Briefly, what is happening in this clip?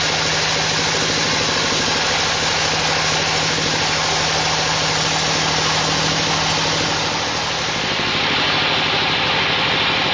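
Vertical band sawmill running steadily, its blade sawing lengthwise through a large damar (Agathis) log: a constant machine hum under a loud, even hiss.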